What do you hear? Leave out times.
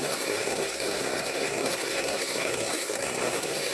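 Electric hand blender running steadily in a glass bowl, blending fish roe while oil is poured in to build the emulsion of a roe spread.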